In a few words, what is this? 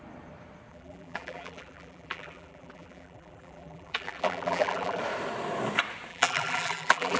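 skateboard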